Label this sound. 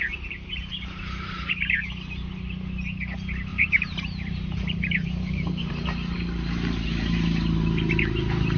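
birds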